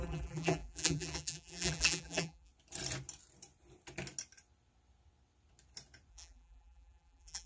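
Art supplies being rummaged through on a desk: small hard objects clicking and clattering in a busy flurry for about four seconds, then a few scattered clicks.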